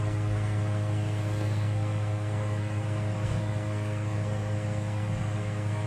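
Kitchen exhaust fan running with a steady, unchanging hum.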